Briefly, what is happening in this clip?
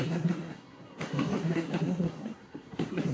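JR East E233-series electric train rolling past at a steady pace.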